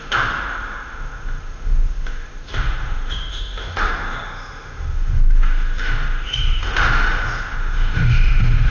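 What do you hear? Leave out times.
Squash rally on a glass-walled court: the ball is struck by rackets and hits the walls several times, each hit a sharp crack with a short ring, while court shoes squeak and thud on the floor.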